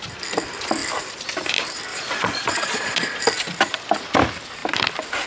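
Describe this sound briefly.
Czechoslovakian wolfdog puppies playing: irregular light clicks, taps and rattles from paws on wood and dry ground litter and from a hanging plastic toy, with a few brief squeaks.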